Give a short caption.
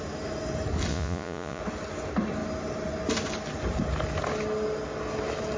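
Hitachi 245 excavator's diesel engine running under working load, with its travel alarm beeping repeatedly at a steady pace and scattered cracks and snaps of wood as the Scorpion S1600 grab pulls out and handles trees.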